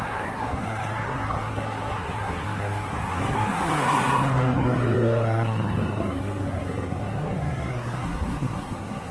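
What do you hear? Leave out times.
Fire engine's diesel engine running.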